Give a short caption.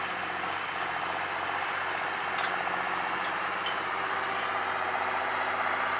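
Farm tractor's diesel engine working steadily under load while pulling a plough, growing louder as it comes closer.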